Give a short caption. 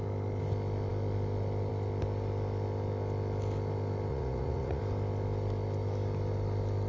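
Steady low hum of running aquarium pumps and filters, with a few faint clicks.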